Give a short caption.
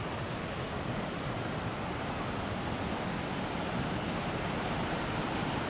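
Small mountain stream tumbling over rocks in a run of cascades.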